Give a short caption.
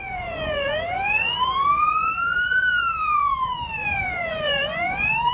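Emergency vehicle sirens wailing, loud.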